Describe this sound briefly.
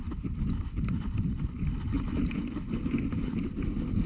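Mountain bike descending a rough dirt and grass trail: tyres rumbling and the bike rattling and knocking over the bumps, with heavy low buffeting on the handlebar camera's microphone.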